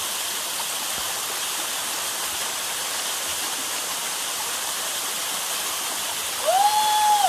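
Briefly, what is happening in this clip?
Steady rush of a small waterfall pouring into a rock pool.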